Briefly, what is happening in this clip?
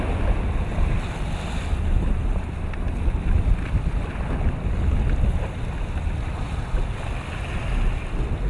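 Wind buffeting the microphone in uneven gusts over choppy open water, with a steady wash of waves.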